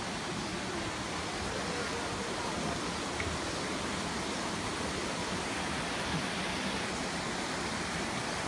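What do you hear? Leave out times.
Steady rush of a forest stream cascading in small falls over mossy boulders.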